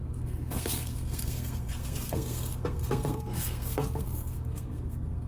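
Light kitchen handling sounds: a few short clicks and clinks around a metal fry basket and the rustle of a plastic bag, over a steady low hum. The clinks fall between about a half and four seconds in.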